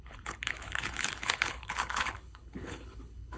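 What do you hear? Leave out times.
Plastic snack wrappers crinkling and rustling as they are handled and turned over, in several bursts with short pauses between them and a few sharp crackles.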